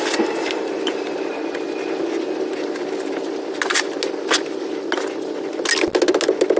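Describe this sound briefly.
Petrobond oil-bonded moulding sand being handled and pressed into a steel moulding flask.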